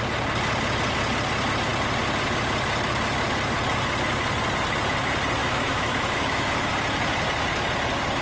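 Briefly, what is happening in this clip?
1998 Peterbilt 385 tractor's heavy diesel engine idling steadily.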